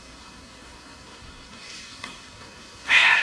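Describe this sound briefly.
A man drinking beer from a can.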